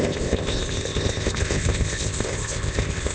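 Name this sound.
fishing reel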